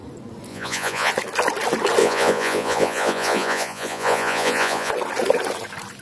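Water splashing and sloshing as a hand swishes a toy elephant through a tub of muddy water. It starts about a second in, goes on as a steady run of small splashes and fades near the end.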